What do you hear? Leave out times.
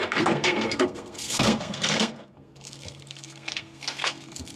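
Steel load-securement chains rattling and clanking as they are hung up in a flatbed truck's headache rack.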